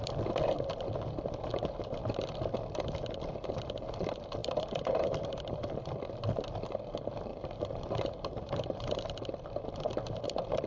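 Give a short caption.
Bicycle rolling over a dirt and gravel trail, its tyres crunching and the bike rattling with a steady patter of small clicks. Three louder jolts come over bumps.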